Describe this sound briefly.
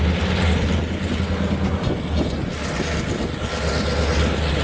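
Two diesel road-switcher locomotives running as they move a cut of covered hopper cars, with a steady low engine rumble over the rolling noise of the cars on the rails.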